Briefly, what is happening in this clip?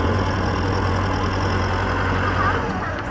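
Kubota M6040 SU tractor's four-cylinder diesel engine running as its front blade pushes soil.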